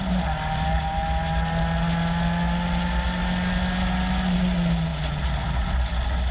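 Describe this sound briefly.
Caterham Seven's 2.3-litre Ford Duratec four-cylinder engine at racing revs. The revs climb and drop through the gears.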